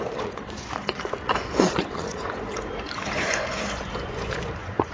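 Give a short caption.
A person chewing mouthfuls of instant noodles, eaten by hand, with small irregular clicks and scrapes from fingers against a steel plate.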